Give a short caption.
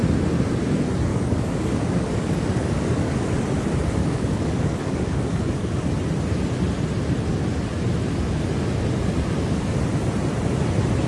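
A river in flood, a fast, silt-laden torrent, rushing with a steady, heavy roar of water.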